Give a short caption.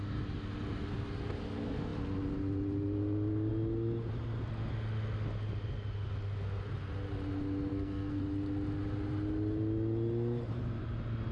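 BMW K1300R's inline-four engine through a Mivv aftermarket exhaust, heard from the rider's seat on the move: the engine note climbs slowly under throttle and drops abruptly several times at gear changes or roll-offs, over a steady low drone.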